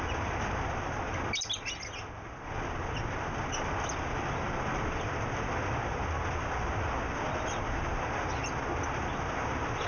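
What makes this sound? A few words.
lovebird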